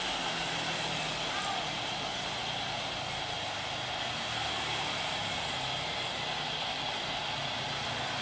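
Jet engines of a landing Airbus A320 airliner during touchdown and rollout: a steady rushing noise with a whine running through it.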